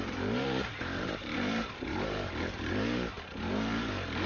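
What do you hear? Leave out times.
Husqvarna enduro dirt bike engine revving up and down again and again as the throttle is opened and closed over rocks and roots.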